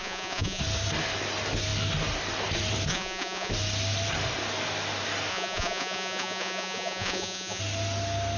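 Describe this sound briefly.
Vacuum cleaner running steadily, its motor whine wavering slightly in pitch, with scattered short knocks and bumps throughout.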